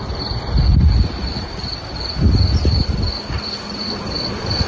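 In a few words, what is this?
cricket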